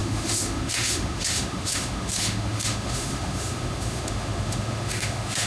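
A deck of cards being shuffled by hand, faint and soft, with irregular light slaps of cards about every half second.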